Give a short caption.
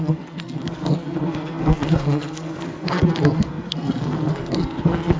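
A swarm of giant honeybees (ong khoái) buzzing around an opened wild nest: a steady, low drone, with many short clicks and knocks scattered through it.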